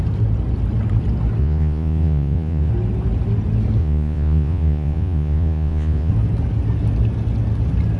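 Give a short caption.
Steady low rumble of a large vessel's engines running at slow manoeuvring speed, with a few faint clicks.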